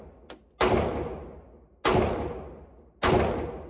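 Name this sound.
pistol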